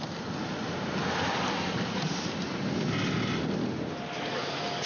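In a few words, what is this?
car door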